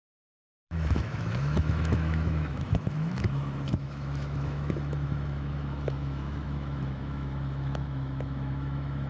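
Rescue boat's outboard motor running at a steady pitch after a few brief shifts in its note, over a hiss of wind and water with scattered knocks. A man calls out near the end.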